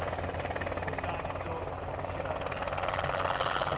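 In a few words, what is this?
helicopter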